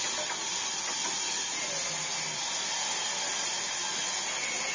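Sawmill machinery running with a loud, steady hiss that does not change.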